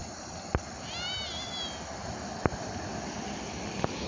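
Outdoor evening background: a steady hiss with a few sharp clicks. About a second in comes a short high call that arches up and falls away, lasting under a second.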